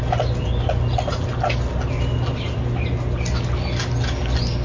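Small birds chirping on and off, with a few short crunches from Jindo dogs eating dry kibble out of a steel bowl in the first two seconds, over a low steady hum.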